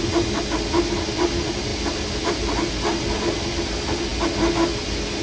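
Creality Ender-3 V3 KE 3D printer printing: its cooling fans hiss steadily under a constant hum, while the stepper motors give many short pitched chirps as the print head moves.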